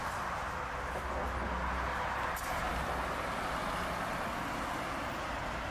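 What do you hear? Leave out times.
Road traffic with a double-decker tour bus driving past close by: steady engine and tyre noise over a low rumble.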